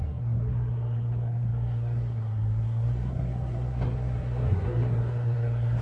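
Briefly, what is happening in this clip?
Engine running steadily with a deep, even drone.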